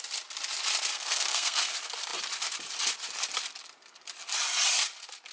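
A large sheet of baking parchment crinkling and rustling as it is unrolled and folded on a wooden board, then slit along a kitchen knife blade in the second half.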